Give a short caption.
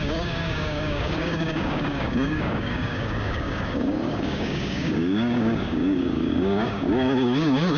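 A 125cc two-stroke motocross bike's engine heard close up from on board, run hard, its pitch climbing repeatedly through the gears and falling back as the throttle is rolled off.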